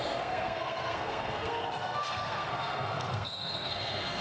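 Indoor basketball game noise echoing in a gym: a basketball bouncing on the hardwood court under a steady hall din, with a short high squeak about three and a half seconds in.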